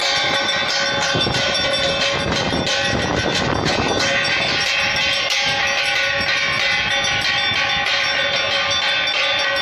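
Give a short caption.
Aarti bells rung rapidly and without a break, a dense clanging jangle over steady ringing tones.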